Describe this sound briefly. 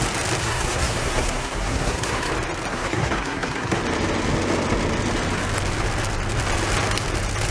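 Rain falling steadily on a car's roof and windshield, heard from inside the cabin as a dense, even patter, with the low hum of the car moving on the wet road underneath.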